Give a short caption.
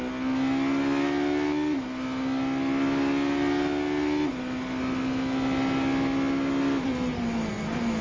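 Ferrari 458 Italia GT3's V8 heard from on board at racing speed. Its pitch climbs and drops sharply at each gear change.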